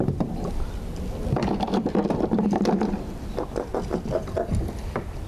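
Handling noise from a kayak angler working a rod: a steady low rumble with many small, irregular knocks and scrapes against the plastic hull and gear.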